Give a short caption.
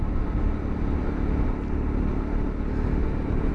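Triumph Scrambler 400 X's single-cylinder engine running steadily at highway cruising speed, under heavy wind rush on the microphone.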